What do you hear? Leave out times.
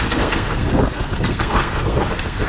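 Mountain bike descending a rough trail at speed: wind buffeting the microphone in a steady low rumble, with tyres crunching over dirt and stones and the bike rattling and knocking over bumps throughout.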